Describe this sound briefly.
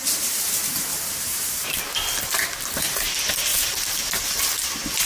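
Hands mixing and kneading bread dough in an enamel bowl.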